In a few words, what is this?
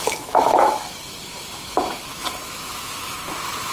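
soda pour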